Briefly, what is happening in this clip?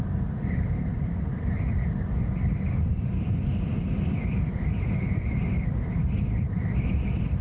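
Steady low outdoor noise.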